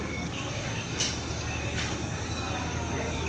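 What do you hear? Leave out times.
Outdoor yard ambience.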